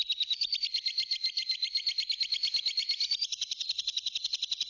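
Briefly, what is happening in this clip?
Lovebird giving a long, rapid chattering trill (the 'ngekek' call).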